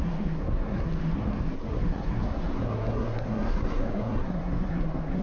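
Intercity coach bus running steadily under way: a constant low engine hum over road rumble.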